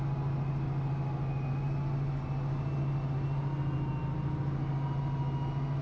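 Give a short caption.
Deutz-Fahr 6185 TTV tractor's six-cylinder engine running steadily, heard from inside the cab, with faint whining tones that drift slowly upward in pitch.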